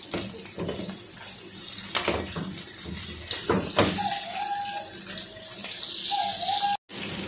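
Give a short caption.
Sea bream frying in hot oil in an enamel pan, a steady sizzle, with scattered clicks of metal tongs against the pan and fish.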